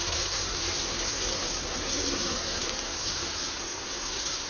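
Diced sweet potatoes sizzling in a cast iron skillet over wood coals: a steady hiss flecked with small crackles.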